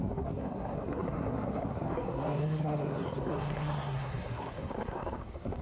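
Pickup truck engine running while heavy wind buffets the microphone, with a steady low hum for about two seconds in the middle.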